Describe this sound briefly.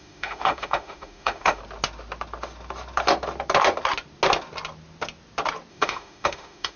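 Irregular small clicks, taps and scrapes of a hand screwdriver and of the plastic and sheet-metal parts of a PlayStation 4 being handled as its disc drive is unscrewed and its ribbon cables are unplugged.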